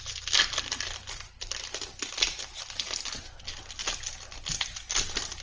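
A 2020 Bowman's Best baseball card pack wrapper being torn open and crinkled in the hands: a dense, irregular run of short rustles.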